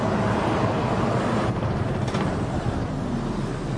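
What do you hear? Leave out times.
Motor vehicles passing close by on a road.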